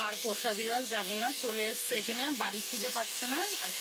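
A woman talking without pause over a steady sizzling hiss of food frying.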